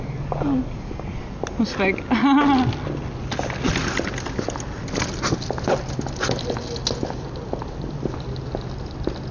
Berlin: Vermessungspunkt Friedel- / Pflügerstraße - Klangvermessung Kreuzkölln ::: 12.10.2011 ::: 02:38
Berlin, Germany, 12 October 2011